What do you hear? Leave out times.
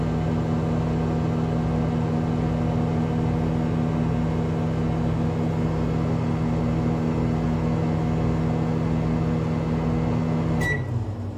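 GE over-the-range microwave oven running.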